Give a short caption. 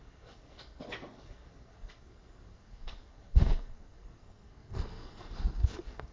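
Handling noise from a phone held against clothing: scattered clicks and fabric rubbing on the microphone.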